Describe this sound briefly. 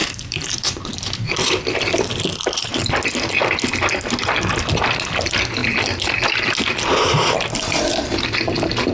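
Close-miked slurping and chewing of saucy instant noodles, Jjapaghetti black bean noodles and Buldak spicy stir-fried noodles, by two eaters: wet, irregular slurps and mouth smacks.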